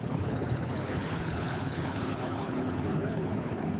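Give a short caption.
A pack of stock cars racing around a short oval, many engines running together in a steady loud drone, with indistinct voices over it.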